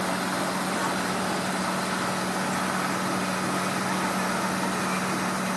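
Cummins 5.9 inline-six diesel of a Blue Bird school bus running steadily at highway speed, heard from the driver's seat with road and wind noise. The engine drone holds an even pitch.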